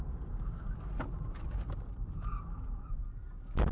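Steady low rumble of a car's tyres and engine heard from inside the moving car, with a few faint clicks and a sudden loud thump near the end.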